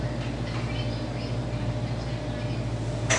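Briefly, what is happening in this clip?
A steady low machine hum.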